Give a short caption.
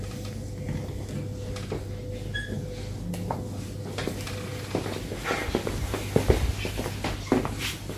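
Chess pieces being picked up and set down on the boards: a few short knocks.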